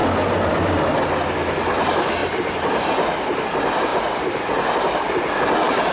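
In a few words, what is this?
train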